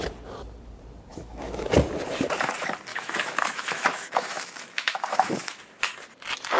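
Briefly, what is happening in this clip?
Cardboard boxes and packing material being handled and unpacked: rustling and crinkling with many small knocks and scrapes.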